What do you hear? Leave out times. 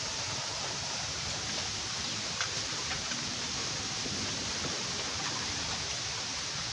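Steady rushing hiss of running river water.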